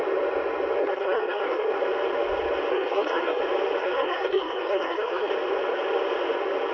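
Steady FM static (open-squelch hiss) from an amateur radio transceiver's speaker tuned to the ISS downlink near 437.8 MHz, with no station coming through.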